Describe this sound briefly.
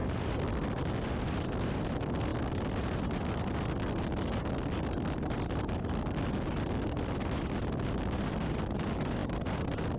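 Steady wind rush on the camera microphone of a Honda motorcycle riding at highway speed, mixed with the motorcycle's engine and road noise.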